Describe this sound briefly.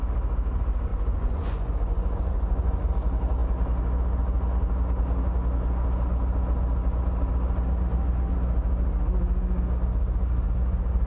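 A semi truck's diesel engine running with a steady low drone, heard from inside the cab as the truck rolls slowly.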